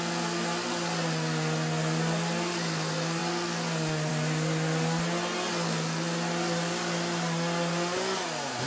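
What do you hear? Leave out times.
Two-stroke gas chainsaw (Poulan Pro, 18-inch bar) running at high revs while cutting through a log, its pitch wavering as the chain loads up in the wood.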